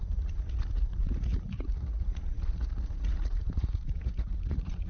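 Wind buffeting the microphone of a camera on a mountain bike, over the rattle and knocking of the bike as it rides across a rough, cracked dirt road.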